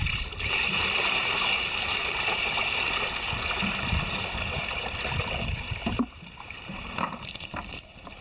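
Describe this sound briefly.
Water pouring out of a plastic canister and rushing over gravel down a small sluice box, with a steady splashing flow.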